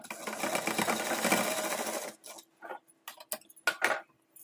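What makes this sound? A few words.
sewing machine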